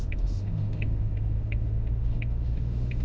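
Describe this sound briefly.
Steady car engine and road rumble.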